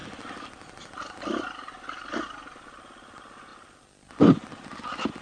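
Husqvarna FE 350 four-stroke single-cylinder dirt bike engine at low speed, given a few short throttle blips while picking through rocks. The loudest blip comes about four seconds in, right after the engine note dies away almost to nothing.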